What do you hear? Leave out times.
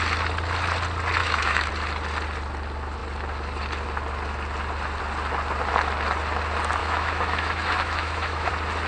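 Off-road tyres of a Mitsubishi Pajero rolling slowly over wet mud and gravel: a steady wet, gritty noise from the wheel over a low vehicle rumble.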